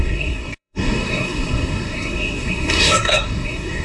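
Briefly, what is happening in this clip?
Birds chirping in short repeated phrases over a low outdoor rumble.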